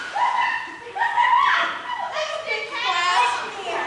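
Children's high-pitched squeals and shouts, several short calls rising and falling in pitch, with no clear words.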